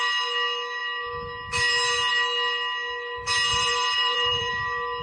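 Consecration bell struck three times, about two seconds apart, each strike ringing on and slowly fading. It is rung at the elevation of the host, right after the words of consecration over the bread.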